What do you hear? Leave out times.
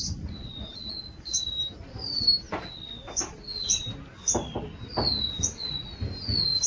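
Small birds chirping over and over.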